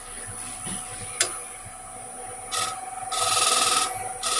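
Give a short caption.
Wood lathe running with a steady faint whine while a tool is pressed to the spinning wood of a plate blank in three hissing, scraping passes.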